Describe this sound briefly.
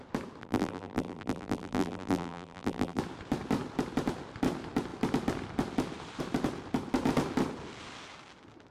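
Fireworks starmine.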